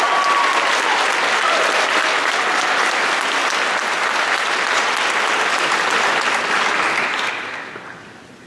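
Audience applauding, a dense steady clapping that dies away about eight seconds in.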